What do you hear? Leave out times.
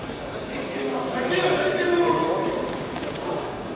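Voices shouting in a large echoing hall over a steady murmur of crowd talk.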